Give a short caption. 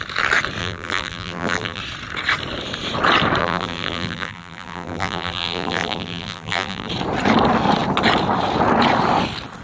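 Ice skate blades scraping and hissing across frozen pond ice in repeated glides, with short sharp clicks as the blades bite.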